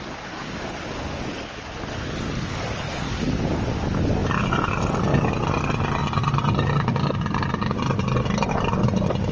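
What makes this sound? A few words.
outboard motor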